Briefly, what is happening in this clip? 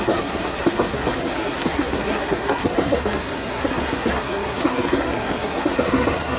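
Loaded covered hopper cars of a potash freight train rolling past close by: a steady rumble and rattle of the cars, with the wheels clicking in quick groups over and over.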